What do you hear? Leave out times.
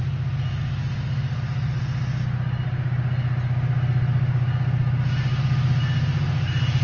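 CSX freight train led by an EMD SD40-2 and GP40-2, with their 16-cylinder 645 diesels, pulling out of a siding. The locomotives run with a steady low rumble that grows louder as they approach.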